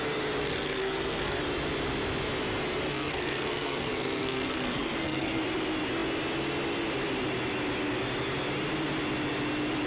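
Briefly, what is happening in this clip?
Syma X5C-1 quadcopter's brushed motors and propellers whining loudly, picked up right beside them by its own onboard camera. The pitch wavers up and down as the throttle and flight corrections change.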